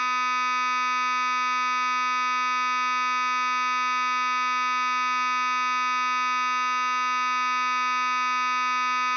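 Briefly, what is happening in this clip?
FOS (Faraday) 6120 fire alarm horn sounding continuously.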